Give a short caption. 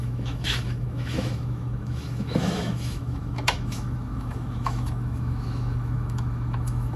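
Scattered light clicks and taps of small hard parts being handled.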